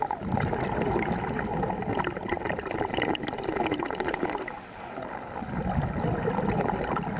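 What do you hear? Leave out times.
Scuba regulator exhaust bubbles heard underwater.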